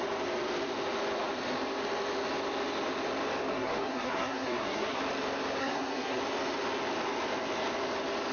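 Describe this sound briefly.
MotoGP racing motorcycle engine running on a stand in a pit garage at a steady, loud high idle.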